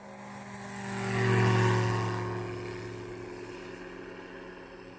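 Light propeller aircraft flying past low: the engine and propeller swell to a peak about one and a half seconds in, the pitch dipping slightly as it passes, then fade away.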